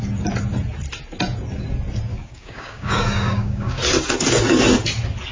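A person slurping sweet-potato starch noodles from a bowl of hot and sour broth, with a loud, noisy slurp about four to five seconds in and a few small clicks of chopsticks on the bowl. A low hum comes and goes underneath.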